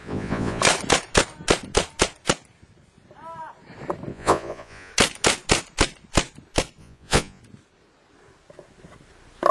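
Rapid gunfire: a burst of about seven shots at roughly four a second, then after a short pause a second burst of about seven, with a brief yelp between the two.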